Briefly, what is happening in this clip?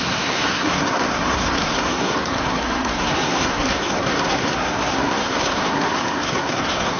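A lit wire sparkler fizzing and crackling steadily as it burns down its wire.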